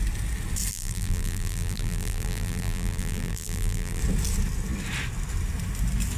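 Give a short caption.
Sopes and a fat-fried quesadilla sizzling on a hot flat griddle, a steady hiss with scattered small crackles, over a constant low rumble.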